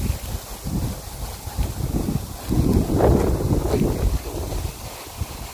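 Breeze buffeting the microphone: a low, uneven rumble that comes in gusts, strongest about halfway through.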